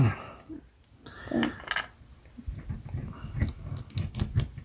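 Light plastic clicks and handling rustles, thickening in the second half, as an action figure's arm joints are bent and a toy shotgun is worked into both of its hands.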